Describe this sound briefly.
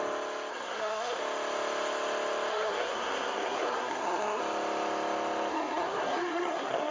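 Big four-wheel-drive Massey Ferguson tractors' diesel engines running under heavy load while pulling a 20-bottom moldboard plow, a steady dense drone.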